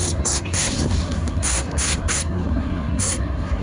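Pressurized hand sprayer wand spraying liquid insecticide into a chair frame to treat bed bugs, in a series of short hissing bursts, several a second.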